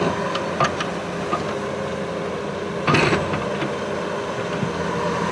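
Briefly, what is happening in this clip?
Engine of a skid-steer loader running steadily as it pushes snow with a wide plow blade, with a few sharp clanks and scrapes.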